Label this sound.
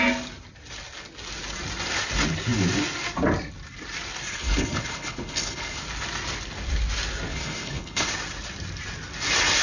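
plastic wrap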